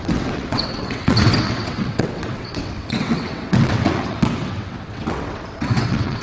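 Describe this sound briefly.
Several basketballs bouncing irregularly on a gym floor, with short high squeaks of sneakers on the court between the bounces.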